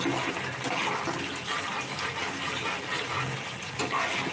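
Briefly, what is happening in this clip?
Thick egg curry gravy bubbling and sloshing in a pan as a flat steel spatula stirs it, with many short scrapes and taps of the spatula against the pan.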